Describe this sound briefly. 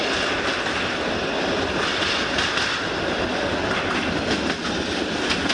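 Steel wheels of a passenger train running along the track at speed: a steady rumble with a rapid stream of clicks and clacks over the rail joints, heard from beside the moving coach.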